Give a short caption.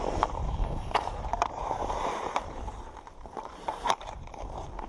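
Ice-skate blades scraping and carving on outdoor rink ice, with scattered sharp clacks of hockey sticks on the puck and ice.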